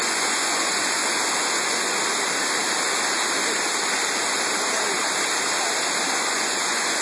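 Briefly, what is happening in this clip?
Whitewater rapids of a gorge river rushing, a steady, unbroken rush of water.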